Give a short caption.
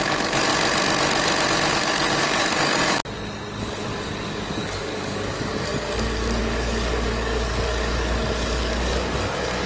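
2011 New Holland T8020 tractor's six-cylinder diesel engine starting and settling into a steady idle, heard close up in the open engine bay.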